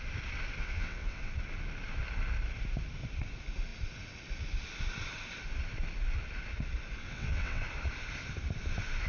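Steady rushing hiss of skis sliding downhill on packed snow, mixed with wind buffeting the microphone, with a few small ticks.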